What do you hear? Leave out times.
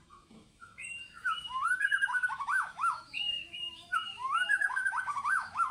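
White-rumped shama singing: a run of short, sharp notes that quickens to a rapid series.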